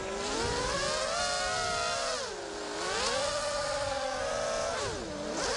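Brushless motors of an FPV racing quadcopter (Xhover 2204 2300KV) whining, the pitch falling and rising together as the throttle changes. The sound cuts off suddenly near the end, followed by a short low rumble.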